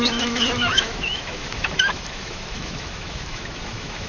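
A housefly buzzing in a steady hum that stops about a second in, over steady rain.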